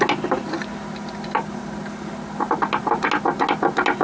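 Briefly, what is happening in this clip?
Wooden toy kangaroo hopping down a sloped board, its pivoting wooden legs clacking quickly against the wood.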